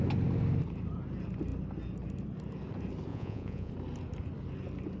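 Sportfishing boat's engine running with a steady low hum, which drops abruptly about half a second in to a quieter steady drone.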